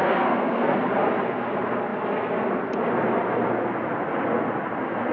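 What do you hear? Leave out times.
Four-engine military transport aircraft running overhead. First comes the turbofan roar of a C-17 Globemaster III, with a high whine that slowly falls in pitch.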